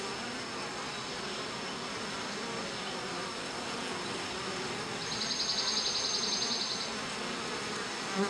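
Honeybees buzzing steadily around a hive entrance. From about five to seven seconds in a high, rapid pulsing trill sounds over the hum, and a short knock comes near the end.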